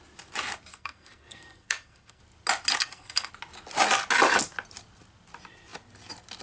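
Screwdriver and pliers clinking and scraping against the back plate and metal tabs of an electric cooling-fan motor as it is pried open: scattered sharp clicks, with a longer scrape about three and a half seconds in.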